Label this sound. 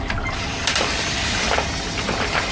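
toy excavator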